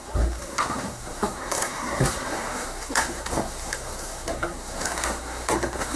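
Scattered knocks, clicks and creaks of someone climbing a wooden ladder into a cabin loft, with a heavy thump about half a second in and a low rumble underneath from about three seconds on.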